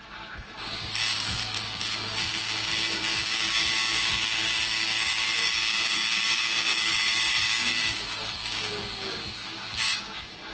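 Tattoo machine buzzing steadily while its needle works ink into the skin of the hand, starting about half a second in and cutting off shortly before the end.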